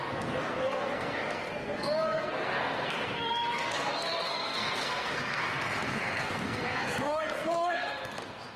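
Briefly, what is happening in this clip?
Basketball game in a gym: a basketball bouncing on the court under steady crowd noise, with spectators shouting, echoing in a large hall.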